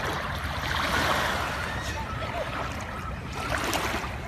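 Small waves washing up onto a sandy shore around bare feet, a steady hiss of water, with faint brief children's voices.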